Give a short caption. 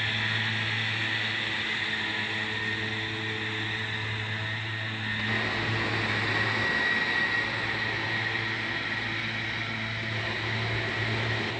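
McCormick MTX135 tractor running steadily under load, driving a disc mower through tall grass, with a deep steady hum and a constant high whine over it.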